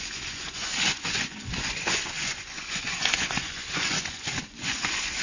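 Bubble wrap being handled and pulled open by hand: steady crinkling and rustling of plastic with many small crackles.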